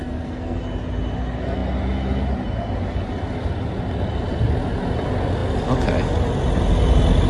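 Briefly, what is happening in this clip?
City street traffic.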